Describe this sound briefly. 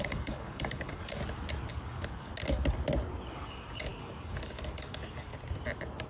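Outdoor ambience with a low rumble.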